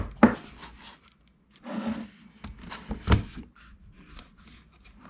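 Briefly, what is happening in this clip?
Fingers working the flat SATA ribbon cable into its connector on a Lenovo Legion 5 laptop's motherboard: light rubbing and tapping with a few sharp clicks.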